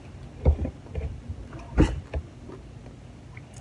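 Close-up chewing of crunchy pizza crust: irregular crunches and mouth clicks, the loudest about two seconds in.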